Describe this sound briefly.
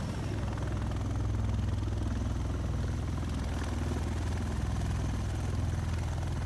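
Bell Boeing MV-22 Osprey tiltrotor running on the ground with its proprotors turning in helicopter mode, a steady low rotor and engine hum.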